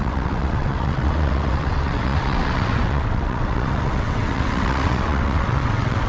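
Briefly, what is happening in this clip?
Riding on a motorcycle taxi through busy city traffic: steady motorcycle engine and road rumble mixed with the noise of surrounding cars, with several brief hissing surges.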